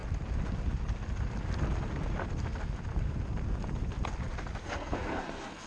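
Mountain bike descending a dry dirt trail: wind buffeting the camera microphone over the steady rumble of the tyres, with scattered sharp clicks and rattles. The rumble eases off near the end.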